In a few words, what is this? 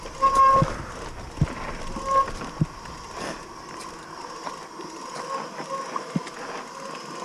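bike brakes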